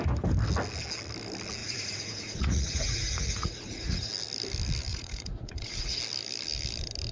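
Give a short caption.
Spinning reel being wound in, a steady high whirring of the reel's gears.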